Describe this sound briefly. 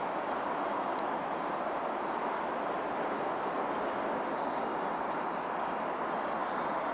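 Two-cylinder BR Standard Class 7 'Britannia' steam locomotive 70000 working hard as it climbs a gradient at a crawl, hauling a train, heard from a distance as a steady exhaust and running sound.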